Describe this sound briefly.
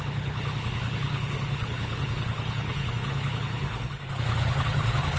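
Polaris Sportsman ATVs' parallel-twin engines idling steadily.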